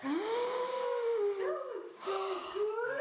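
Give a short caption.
A woman's long, breathy gasps of delight, two drawn-out "ohhh" sounds.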